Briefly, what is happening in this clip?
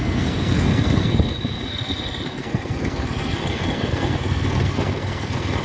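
Road traffic crossing the bridge's road deck: a steady low rumble, with vehicle engines rising in pitch as they accelerate, several times over, and a few short high-pitched tones.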